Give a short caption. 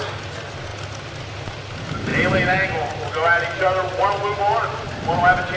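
Indistinct talking, quieter than the commentary around it, with short low rumbles between the phrases.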